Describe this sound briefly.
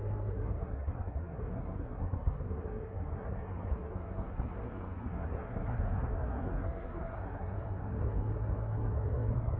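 Yamaha NMAX maxi-scooter's single-cylinder four-stroke engine and CVT running at road speed, with steady wind and road rush.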